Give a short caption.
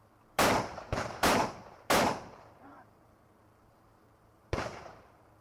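Rifle shots fired in quick, uneven strings, about twenty in all, each a sharp crack trailing off in a short echo.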